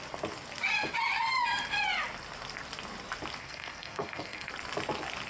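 Eggplants frying in hot oil in a pan: a faint sizzle with scattered crackles. About a second in, a rooster crows once, for about a second and a half, falling in pitch at the end and louder than the frying.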